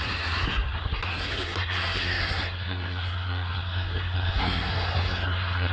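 Footsteps crunching through snow, sharp crunches about two a second, over a steady low rumble.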